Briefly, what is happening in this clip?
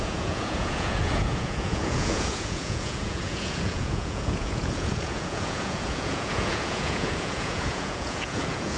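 Small waves breaking and washing up over sand.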